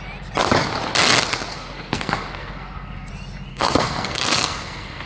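Consumer aerial fireworks going off: a string of sharp bangs, spaced a second or two apart, with bursts of crackling after some of them.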